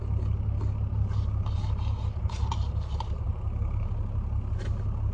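Steady low rumble of a car heard from inside the cabin while driving, with a few faint short sounds over it.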